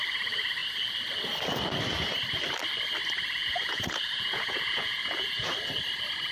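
A steady, fast-pulsing chorus of frogs calling, faint throughout. A few soft clicks and rustles from handling fishing tackle over a plastic sheet come about 2, 3, 4½ and 5.5 seconds in.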